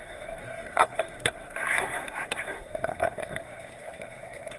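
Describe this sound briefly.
Muffled underwater sound heard through a GoPro's waterproof housing being drawn through the water on a fishing line: a steady dull rush of water.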